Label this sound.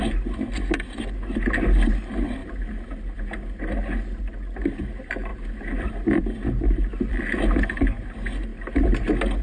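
wind and water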